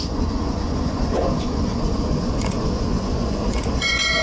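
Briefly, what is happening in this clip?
GEU-40 diesel-electric locomotive idling with a steady low rumble.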